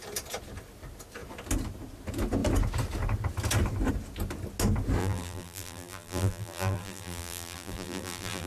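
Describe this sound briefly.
Handling noise as seat cushions are shifted and a hinged wooden pop-up desk is lifted into place: irregular knocks, thumps and rustling throughout.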